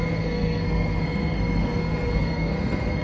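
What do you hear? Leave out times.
Mini CNC lathe running: a steady motor hum with a constant high whine as a twist drill held in the gang-type tool post feeds into the spinning workpiece.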